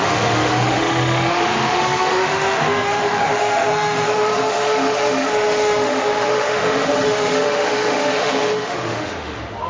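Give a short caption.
Modified V-8 engine of a pulling tractor running at full throttle under load as it drags the weight-transfer sled.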